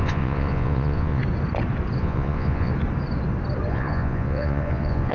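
Hand trowel scraping and scooping soil, backfilling dirt around a buried pop-up sprinkler head, with a few light clicks and one sharper tap near the end over a steady low background rumble.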